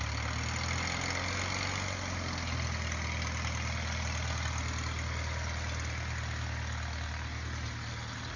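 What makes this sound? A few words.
airplane engine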